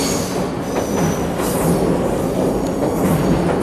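Electric train passing on the elevated tracks overhead, a loud steady rumble of wheels on rail: a tremendous noise.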